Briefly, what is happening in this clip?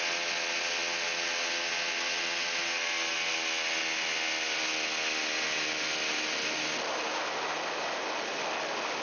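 Quicksilver MX ultralight's two-stroke engine and pusher propeller running steadily in flight.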